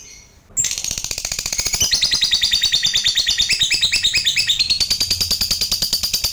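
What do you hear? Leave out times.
Lovebird giving a few short calls.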